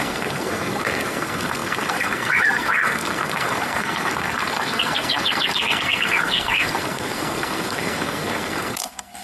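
Water trickling with birds chirping over it, including a quick run of rising chirps midway. It cuts off suddenly near the end, leaving a faint steady hum.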